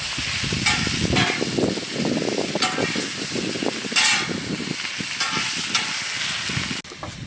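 Sliced onions sizzling in pork-fat grease on a Blackstone flat-top griddle, with metal spatulas scraping and turning them on the steel surface in short strokes. The scraping stops shortly before the end.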